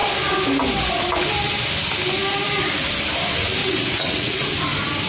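Wild bees stir-frying in a pan: a steady sizzle with a few sharp clicks as they are stirred, the loudest about three and a half seconds in.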